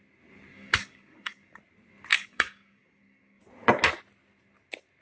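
Parts of a Marines SP02 airsoft pistol clicking and knocking as the back piece is worked off the frame by hand: several sharp clicks, the loudest about half a second in, then pairs about two and three and a half seconds in.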